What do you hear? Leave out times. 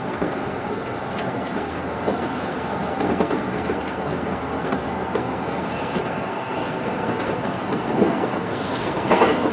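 Hanshin Electric Railway train running, heard from inside the front car: a steady rumble of wheels and motors on the rails.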